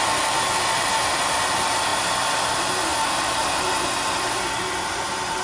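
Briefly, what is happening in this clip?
Handheld hair dryer blowing a steady rush of air at close range onto freshly painted engine-bay sheet metal, used to dry the paint in place of an oven. A faint motor whine runs under the air noise.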